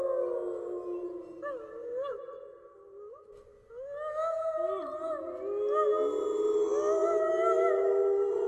Sound effects > Animals
I voice acted all the wolves at my home studio with Blue Snowball microphone. For God's Glory! Edited with Audacity .